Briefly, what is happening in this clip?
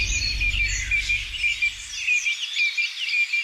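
A chorus of wild birds chirping and trilling, many short calls overlapping.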